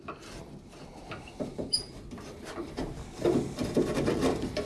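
Hand screwdriver turning a Phillips head screw out of the steel access plate on a truck tailgate: an uneven metal-on-metal scraping and grating with small clicks, louder in the second half.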